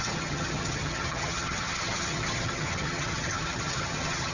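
Pork belly and beans sizzling faintly and steadily in a frying pan, over a low steady hum.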